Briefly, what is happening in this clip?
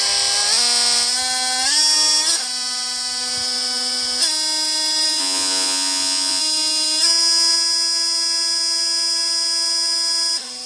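Milwaukee M18 Fuel 2836 brushless oscillating multi-tool running free with its blade in the air, a steady high whine.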